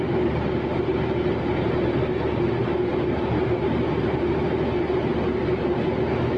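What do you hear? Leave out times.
Zoomlion tracked combine harvester running steadily while harvesting paddy: a loud, even engine drone with a constant mechanical clatter from the working cutting header, heard close up from the operator's platform.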